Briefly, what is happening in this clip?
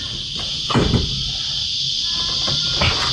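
Steady high chirring of crickets under scattered metal clicks and knocks of hand tools being worked on an engine's crankshaft pulley.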